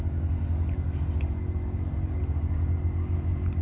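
A steady low mechanical hum, unchanging, with faint steady tones above its deep rumble.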